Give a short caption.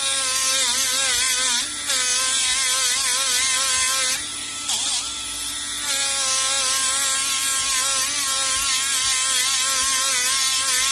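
Small handheld rotary tool running with a polishing disc pressed against a copper ball, its motor whine wavering in pitch under load, with a high hiss that drops out briefly several times when the disc comes off the metal. The disc is polishing away the black scale left by heating to bring out the red cuprous oxide beneath.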